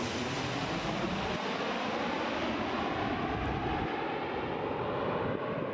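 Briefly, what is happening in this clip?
Boeing 737-900ER's CFM56-7B turbofans on final approach, passing low directly overhead.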